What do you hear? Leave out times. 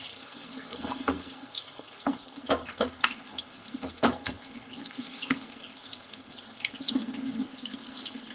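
Kitchen faucet running warm water into the sink while a kitchen strainer is rinsed under it, with frequent knocks and clatters as the strainer is handled against the sink.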